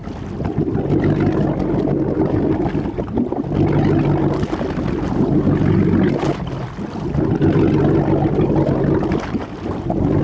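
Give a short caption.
Boat engine running, a steady low drone that dips briefly now and then.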